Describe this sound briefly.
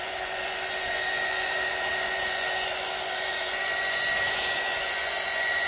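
Handheld heat gun (hot-air blower) running steadily.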